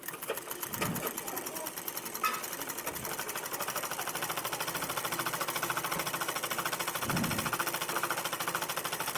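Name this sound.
sewing machine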